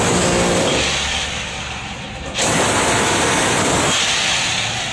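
1900-watt SWT electric hammer drill chiselling into a concrete wall. It runs in two loud bouts, the second starting suddenly about two and a half seconds in.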